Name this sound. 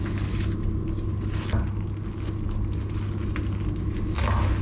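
knife chopping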